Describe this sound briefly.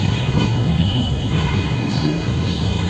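Steady low background rumble.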